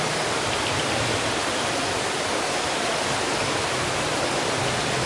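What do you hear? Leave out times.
Steady, even hiss of outdoor background noise.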